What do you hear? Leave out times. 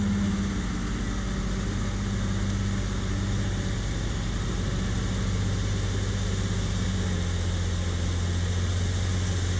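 JCB 436ZX wheel loader's Perkins 1006.6T six-cylinder turbo diesel working under load while pushing earth.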